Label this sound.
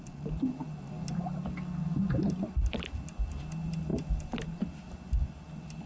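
clicks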